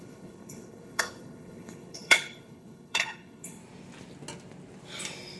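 Metal serving tongs clinking against a frying pan and a china plate as cabbage and corned beef is served out: three sharp clinks about a second apart, the middle one loudest, then a softer scrape near the end.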